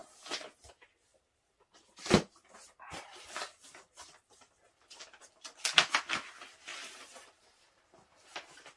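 Vinyl record's inner sleeve rustling and scraping in a few short spells as the LP is slid out and handled, with one sharper tap about two seconds in.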